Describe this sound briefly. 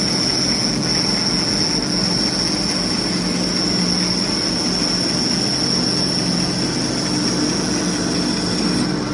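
CNC abrasive fast-wire foam cutter running steadily as it cuts polyurethane foam.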